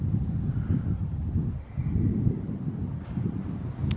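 Wind buffeting the camera's microphone outdoors, a low rumble that rises and falls, dipping briefly about halfway through.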